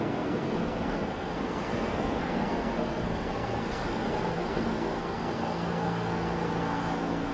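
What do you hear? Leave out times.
New York City subway G train running into an underground station: a steady, loud rumble of wheels on the rails and running gear.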